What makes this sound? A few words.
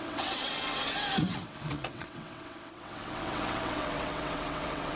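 harvester head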